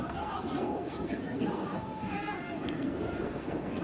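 Several high-pitched youth voices shouting short, overlapping calls across open water, over steady wind noise buffeting the microphone.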